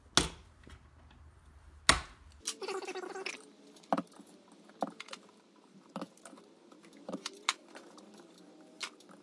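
Pliers and copper wires being handled at a metal junction box: small metallic clicks and rattles, with two sharp snaps about a half and two seconds in.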